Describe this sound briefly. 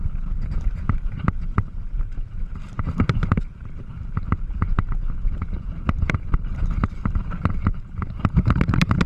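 Mountain bike ridden fast over a rough dirt trail.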